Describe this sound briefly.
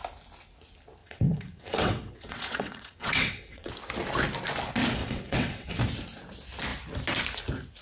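Hands kneading, squeezing and pulling apart a large mass of mixed old slime and clay: irregular crackles, pops and squelches.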